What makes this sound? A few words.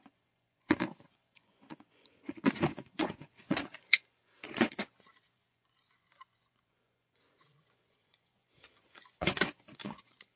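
cordless drill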